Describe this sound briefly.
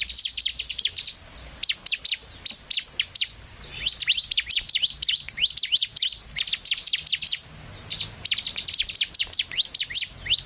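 Bar-winged prinia (ciblek) singing.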